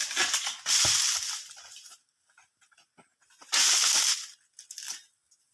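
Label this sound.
palm frond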